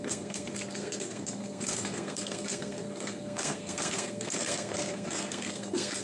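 Plastic zip-lock bag full of mango pulp crinkling and clicking as hands press it flat to push the air out, in irregular soft crackles a few times a second.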